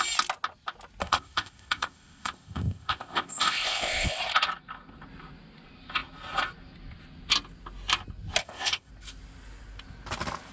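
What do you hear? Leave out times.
Milwaukee cordless impact wrench run in three short bursts on bolts at the front of the engine, among clinks and knocks of metal tools and parts.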